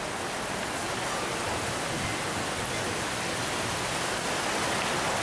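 Heavy rain pouring down steadily, with water streaming off the roof edge.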